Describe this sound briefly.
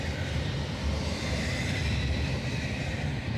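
Double-stack container cars of a long freight train rolling past close by: a steady rumble of steel wheels on rail with scattered clicks and thin squealing tones.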